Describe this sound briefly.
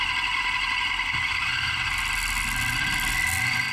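V-twin motorcycle engine running while riding, heard from a camera mounted on the bike.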